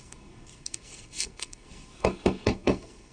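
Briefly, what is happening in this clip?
Trading cards handled on a tabletop.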